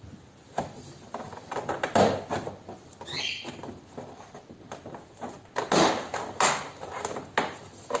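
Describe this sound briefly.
Plastic door trim around an inner door handle being pried off its clips: irregular sharp clicks and knocks of plastic against the door, with a couple of brief plastic squeaks.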